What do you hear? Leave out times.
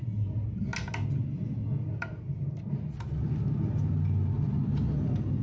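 Small metal clicks and taps from hands working a terminal nut and wires loose inside an opened electric iron.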